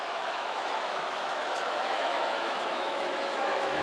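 Steady arena crowd noise, the blended voices of many spectators, heard on a basketball broadcast just after a foul is called.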